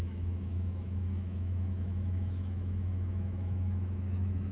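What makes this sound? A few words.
boat engine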